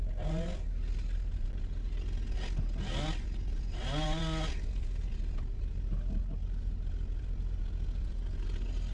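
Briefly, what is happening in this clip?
An engine revved in short repeated bursts, its pitch rising with each one, over a steady low rumble.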